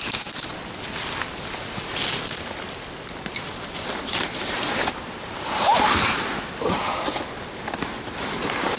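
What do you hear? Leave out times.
Footsteps and rustling through leafy undergrowth, leaves and twigs brushing and crackling, as a person walks and clambers over a fallen pine trunk.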